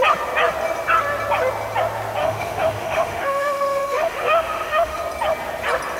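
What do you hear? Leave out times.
A pack of beagles baying as they run a rabbit's trail: many overlapping voices, with short sharp yelps mixed among longer held bawls.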